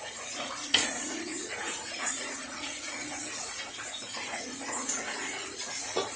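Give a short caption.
Dishes and utensils clinking on a kitchen counter.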